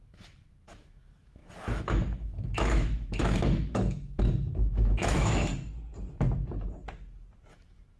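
Cordless impact wrench run in several loud bursts on the bolts of a sweeper broom attachment, between about one and a half and six and a half seconds in.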